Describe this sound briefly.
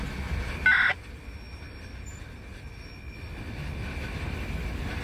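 Freight train of boxcars rolling past.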